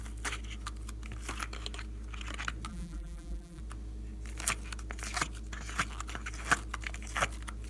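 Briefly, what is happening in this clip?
Soft modelling clay being pried out of a thin, clear plastic compartment tray by hand: scattered sharp crackles and clicks, irregular and close, over a steady low hum.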